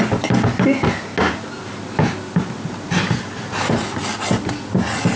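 Marker pens writing on small handheld boards: short scratches and squeaks, mixed with light knocks and taps as the boards are handled.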